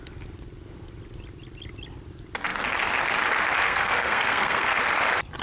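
A steady rustling, scraping noise lasting about three seconds that starts and stops abruptly, followed by a sharp click.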